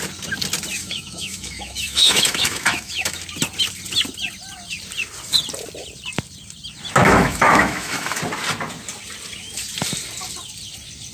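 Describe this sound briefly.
Irregular rustling, scraping and sharp knocks of a handheld phone being moved around.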